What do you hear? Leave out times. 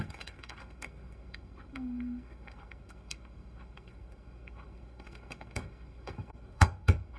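Kitchen knife chopping a green onion (daepa) on a wooden cutting board.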